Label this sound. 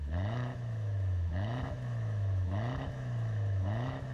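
car exhaust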